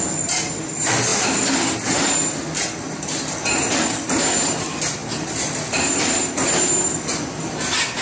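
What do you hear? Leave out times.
Roller tube bending machine clanking and rattling as a stainless steel tube is worked through its rollers, with repeated sharp metallic knocks and short high squeaks.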